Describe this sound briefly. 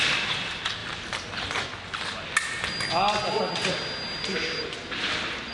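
Voices talking in a large, echoing sports hall, with scattered footsteps and knocks on the piste and wooden floor.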